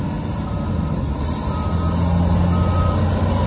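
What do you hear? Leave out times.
Volvo A40E articulated dump truck's diesel engine running as the truck manoeuvres.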